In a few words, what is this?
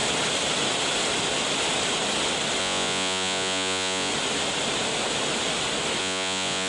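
rain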